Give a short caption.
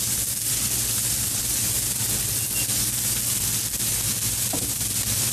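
Steaks searing on a hot Blackstone flat-top griddle: a steady sizzling hiss.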